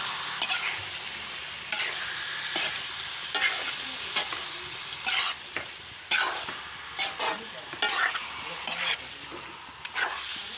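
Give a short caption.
Pork pieces and onions frying in hot oil in a metal wok, sizzling, while a perforated metal spatula stirs them, scraping and knocking against the pan over and over.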